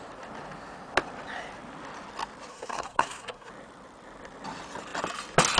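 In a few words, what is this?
clock parts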